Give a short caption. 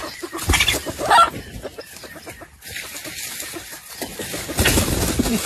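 Red junglefowl rooster clucking repeatedly.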